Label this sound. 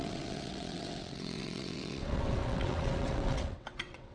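die grinder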